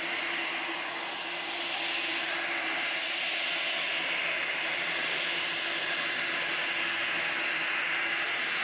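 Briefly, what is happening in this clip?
Dassault Falcon 2000 business jet's turbofan engines running at taxi power: a steady jet rush with a thin high whine on top.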